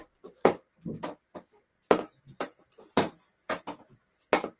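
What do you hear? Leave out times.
Hockey stick blade knocking a stickhandling ball back and forth on carpet.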